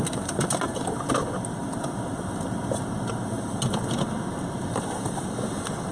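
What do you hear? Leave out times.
A person climbing into a car's driver's seat.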